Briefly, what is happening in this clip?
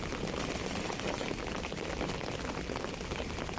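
Steady rain: a dense, even patter of many small drops.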